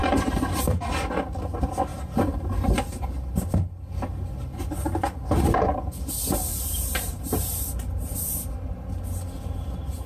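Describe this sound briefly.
Unboxing handling noises.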